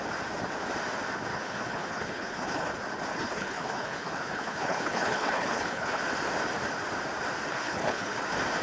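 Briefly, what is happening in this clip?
Steady rush of wind over the microphone at motorway speed on a 2003 Yamaha YZF600R Thundercat.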